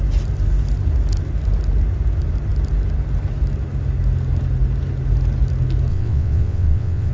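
A car's engine and tyres heard from inside the cabin as it drives along a dirt track: a steady low rumble, with a couple of light clicks in the first second and a half.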